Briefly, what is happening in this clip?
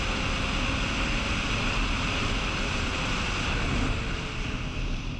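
Honda 420 ATV's single-cylinder four-stroke engine running under way, with heavy wind noise on the microphone.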